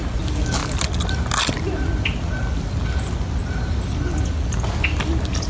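Woodpecker pecking at tree bark: a few irregular sharp taps, the loudest about a second in, over a low steady rumble.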